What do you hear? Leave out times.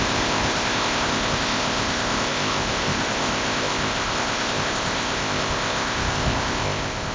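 Steady rushing hiss of water, rain and river over a weir, outdoors in rain.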